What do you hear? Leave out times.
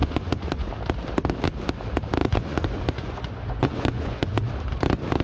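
Professional fireworks display.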